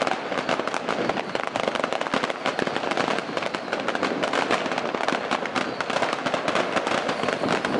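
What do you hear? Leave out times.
Long strings of firecrackers going off without a break: a dense, continuous crackle of countless small bangs.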